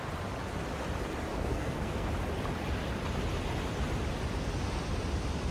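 Surf breaking and foaming over rocks: a steady rush of white water.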